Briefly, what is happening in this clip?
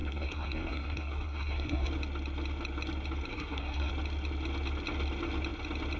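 Caged dirt go-kart's engine idling steadily while the kart stands still.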